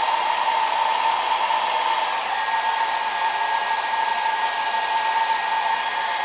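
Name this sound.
hair dryer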